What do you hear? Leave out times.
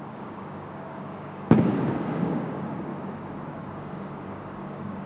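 Aerial firework shells bursting overhead.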